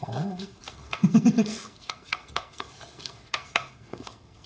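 Spoon clicking and scraping against a bowl as icing is stirred, a few light knocks a second, with a short voiced sound about a second in.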